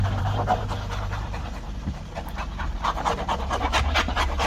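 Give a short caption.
Paper and cardstock being handled while liquid glue is squeezed from a fine-tipped bottle.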